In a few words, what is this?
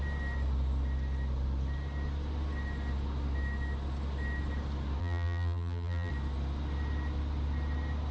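heavy machinery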